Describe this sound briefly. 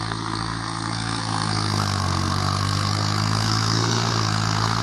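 Kubota tractor's diesel engine running through a loud custom exhaust pipe while it pushes soil with its front blade. The revs drop and rise again several times.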